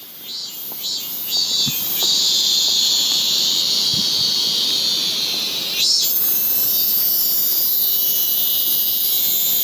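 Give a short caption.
High-pitched buzzing chorus of insects.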